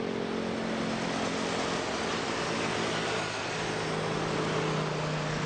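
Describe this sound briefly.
Airbus A330-243F freighter's Rolls-Royce Trent 700 jet engines running at taxi power.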